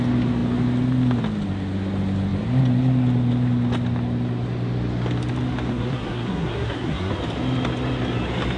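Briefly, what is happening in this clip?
V12 supercar engine idling with a steady hum.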